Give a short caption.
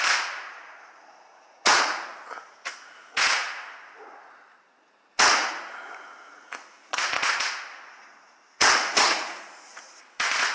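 Phantom Fireworks Air Force Roman candle firing a series of shots.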